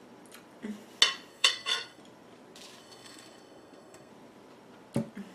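Metal fork clinking and scraping against a ceramic plate: a quick cluster of sharp, ringing clinks between a half and two seconds in, then a single knock about five seconds in.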